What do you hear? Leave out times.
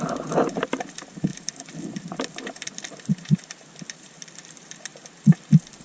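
Underwater ambience recorded through a camera housing: irregular crackling clicks.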